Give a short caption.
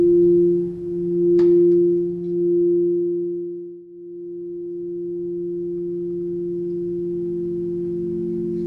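Quartz crystal singing bowls ringing with long, pure sustained tones.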